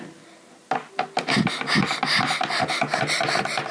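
Handling noise: a fast, uneven run of scratchy rubs and taps starting about a second in, from fingers moving right at the recording phone.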